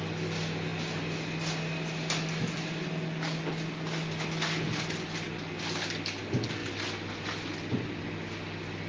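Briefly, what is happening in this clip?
Rustles and light knocks of packaged goods being handled and set onto metal shop shelves.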